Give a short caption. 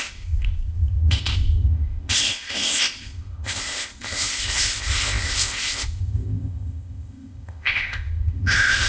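Aerosol can of carburettor cleaner spraying onto fogging-machine diaphragm parts.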